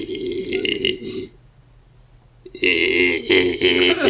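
A man's drawn-out, guttural vocal noises: one ending about one and a half seconds in, then, after a short pause, another starting near the end.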